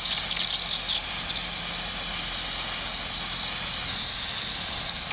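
Steady mechanical drone: a low hum under an even, high hiss that does not change.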